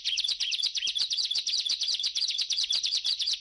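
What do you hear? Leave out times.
Ciblek (prenjak), a prinia, singing: a loud, unbroken stream of rapid, high, sharp chirps and trills.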